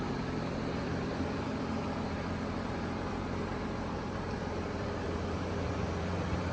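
Audi Q7's engine idling: a steady low hum with an even hiss over it.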